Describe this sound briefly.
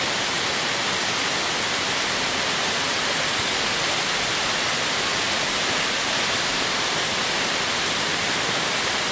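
Heavy rain falling steadily, a dense even hiss with no pauses.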